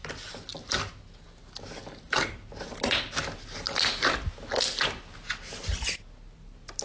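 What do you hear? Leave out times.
Hands squishing and pressing slime. First comes a dense, continuous crackling.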